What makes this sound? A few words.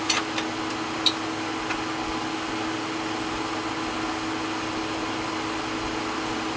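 packaging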